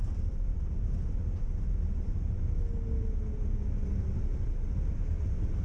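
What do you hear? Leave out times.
MAN 18.350 Modulo coach heard from inside while under way: a loud, steady low rumble of engine and road noise.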